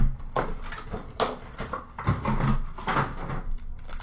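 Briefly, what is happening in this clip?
Hockey card packs being torn open by hand, their wrappers crinkling in a run of short rips, after a few light knocks and rustles as packs are picked up.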